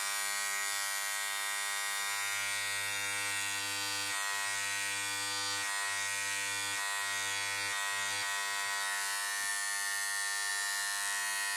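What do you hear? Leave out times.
A few light scratches and taps.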